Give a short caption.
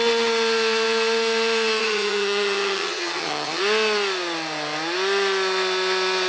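Stihl two-stroke chainsaw running at full throttle, ripping lengthwise through a log on a small chainsaw mill.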